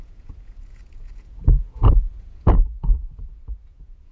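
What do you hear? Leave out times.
Handling noise from squishy toys in clear plastic bags being set down on a pile.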